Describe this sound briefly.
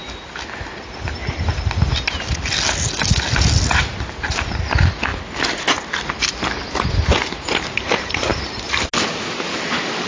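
Footsteps of several people walking on a paved road and a concrete bridge.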